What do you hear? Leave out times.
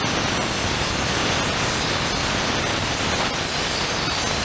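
Compressed-air diesel spray gun washing down a tractor engine block.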